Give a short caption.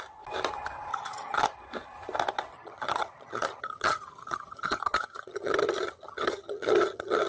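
Dry roasted nakumat pieces being bitten and chewed: many sharp crunches in quick succession.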